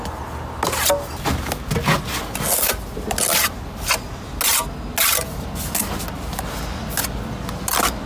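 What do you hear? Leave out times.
Steel trowel scraping and spreading mortar on concrete blocks: a string of short, irregular scrapes as mortar is laid on the course and the block ends are buttered.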